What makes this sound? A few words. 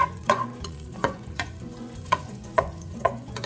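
frying food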